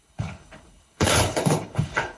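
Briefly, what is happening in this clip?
Irregular footsteps and knocks on a floor scattered with fallen plaster and paint chips.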